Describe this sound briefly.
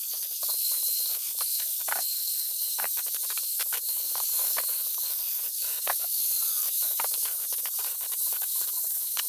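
Handheld angle grinder grinding a stainless steel tube: a steady hiss from the disc on the metal over a high motor whine that dips now and then under pressure, with scattered scraping ticks.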